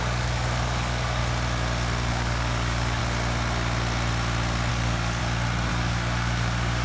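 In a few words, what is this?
tractor engine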